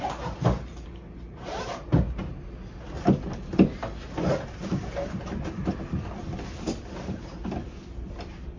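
Screwdriver clicking and scraping against the screws of a plastic light-switch wall plate as they are turned in, in irregular short knocks.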